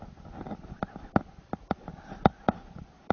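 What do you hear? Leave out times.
Sharp, irregular clicks and knocks of rod-and-reel handling on a boat while a fish is being fought, over a faint steady hum.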